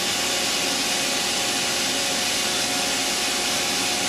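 1991 Makino A-55 horizontal machining center running with its spindle turning at a slow 500 RPM: a steady machine hiss and hum with a faint held tone.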